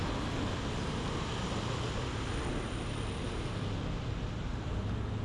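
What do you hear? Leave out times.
Steady city traffic noise heard from a moving motorbike: engine and road noise with a strong low rumble, even throughout, with no single sound standing out.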